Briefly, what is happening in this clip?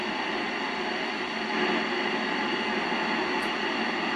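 Steady hiss of receiver noise from a Yaesu FT-847 transceiver's speaker, tuned to the ISS downlink while listening for a reply, with no station coming through.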